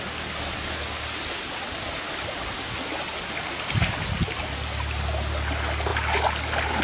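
Shallow stream water flowing and splashing around a wet cast net being gathered up by hand, with a couple of dull thumps about three and a half seconds in.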